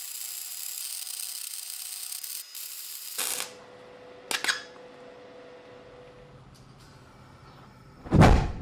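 Steady high hiss and crackle of welding that cuts off about a third of the way in, followed by a couple of sharp clicks. Near the end comes a loud deep whump as the gas forge lights, and then the low rumble of its burner.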